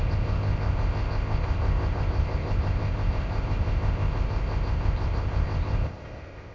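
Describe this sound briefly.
Heavy vehicle engine running steadily at one constant speed, with a deep low hum.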